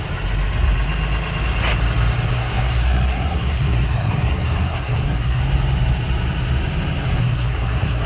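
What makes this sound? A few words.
traffic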